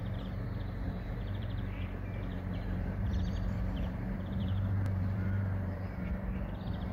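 Birds calling: short rattling notes repeated about once a second, over a steady low rumble.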